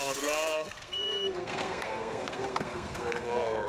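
Excited shouting and chatter from several skaters at a concrete skatepark, with a few sharp skateboard clacks about halfway through.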